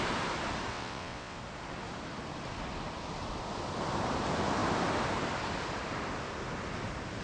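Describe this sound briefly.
Small sea waves breaking on a sandy beach and washing up the shore.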